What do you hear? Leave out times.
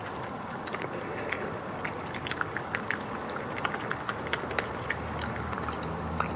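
European badger chewing and biting chips: faint, irregular clicks of chomping.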